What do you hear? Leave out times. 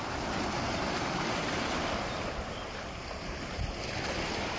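Small Baltic Sea waves breaking and washing up onto a pebbly sand beach.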